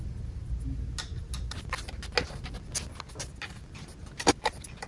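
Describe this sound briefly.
Scattered light clicks and taps of a screwdriver and small slotted screws being handled and driven into the aluminium cam cover of a 1928 Harley-Davidson JH engine, over a low steady hum.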